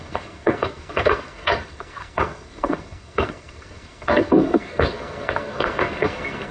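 Footsteps on a hard floor, about two a second, followed by a heavy door being worked.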